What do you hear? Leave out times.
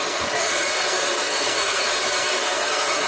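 Horizontal band sawmill's blade cutting lengthwise through a large log, a steady, unbroken sawing noise.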